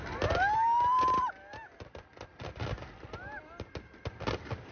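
Firecrackers inside a burning Dussehra effigy popping in rapid, irregular bursts. About half a second in, a loud hoot rises in pitch and holds for about a second before stopping suddenly, with voices from the crowd over the crackling.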